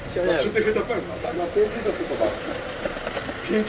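Men talking in a conversation with words that cannot be made out, over the low rumble of a vehicle engine.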